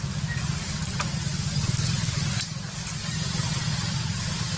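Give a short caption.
A steady low rumble.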